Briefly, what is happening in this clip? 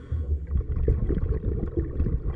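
Underwater sound picked up through a camera housing: a low muffled rumble with gurgling scuba exhaust bubbles.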